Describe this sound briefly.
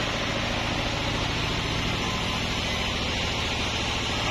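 Steady drone of sawmill machinery running, with a strong hiss over a low hum.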